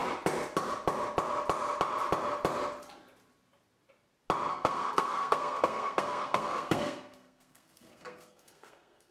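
Hammer blows on a wooden block held against the end of an 8-inch stove pipe, driving the pipe into the chimney opening. There are two quick runs of strikes, about four a second, each lasting a few seconds with a short pause between, and a steady ringing tone sounds under the blows. The pipe is sticking and going in only slowly.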